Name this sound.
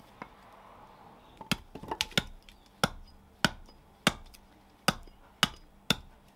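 axe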